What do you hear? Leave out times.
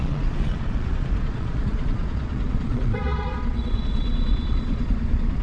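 Steady rumble of motor traffic.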